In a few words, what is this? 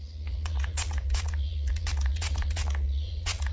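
spray bottle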